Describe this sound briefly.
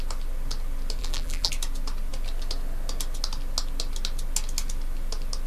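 Typing on a computer keyboard in irregular bursts of quick clicks, over a steady low electrical hum.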